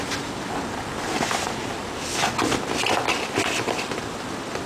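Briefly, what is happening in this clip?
Cardboard product box being handled and turned over in the hands.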